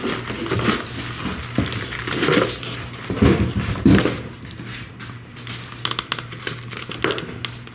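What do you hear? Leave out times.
Paper gift bags and tissue paper rustling and crinkling as cats paw at them and push their heads inside, with a gift bucket knocking and scraping on a hardwood floor.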